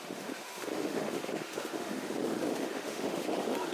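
Outdoor arena ambience: wind buffeting the microphone over a low murmur of distant voices.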